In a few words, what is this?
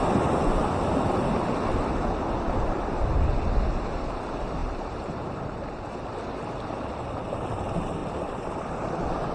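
ocean waves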